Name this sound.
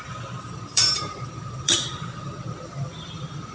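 ladle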